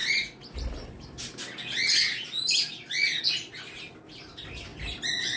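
Small pet parrots chirping and squawking, a series of short, high, arched calls that overlap, busiest around one and a half to two and a half seconds in and again near the end.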